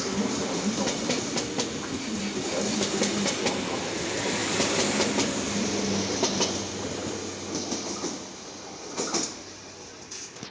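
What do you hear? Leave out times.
Double-deck Z22500 electric multiple unit passing close by at speed: a steady rush of wheels on rail with a rapid clatter over the rail joints and a low hum.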